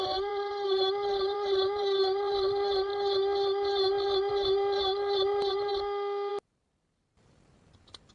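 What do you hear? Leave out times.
A drill press running with a sanding attachment inside an oak mug: a loud, dense, steady machine noise.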